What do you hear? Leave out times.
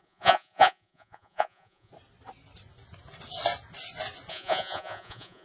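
A cleaver blade scraping across a wooden chopping board in short, sharp strokes, mostly in pairs, about six in all.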